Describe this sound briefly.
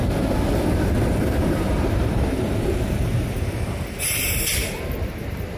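A tram passing on the street: a low rumble that swells and eases, with faint gliding squeals from the wheels on the rails.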